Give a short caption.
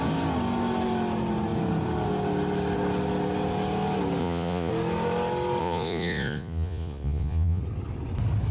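A Fox-body Mustang's engine launching off a drag-strip line and accelerating hard, its pitch climbing and dropping back at each gear change before it fades away.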